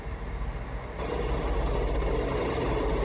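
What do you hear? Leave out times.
Northern Class 158 diesel multiple unit running into the station.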